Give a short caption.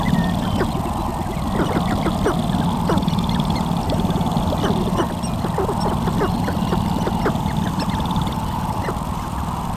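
Sharp-tailed grouse calling on a lek: many short, overlapping clucks and cackles, with a faint fast high rattle at times.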